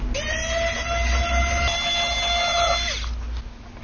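Electric precision screwdriver's small motor whining steadily as it backs out a MacBook Pro bottom-case screw. It stops about three seconds in and starts again just before the end.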